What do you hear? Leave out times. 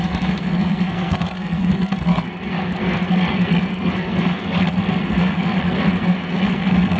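Wind rush and road rumble picked up by an action camera on a road bike's handlebars while riding in a bunch: a loud, steady rush with a constant low drone.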